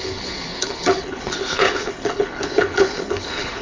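Hand-driving screws into a metal equipment cover: a handful of short, sharp clicks and taps of the tool and fingers against the case, the loudest just under two seconds in.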